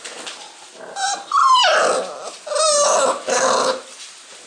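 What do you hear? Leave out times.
Six-week-old Shar-Pei puppy vocalizing in a run of four whiny, growly yaps.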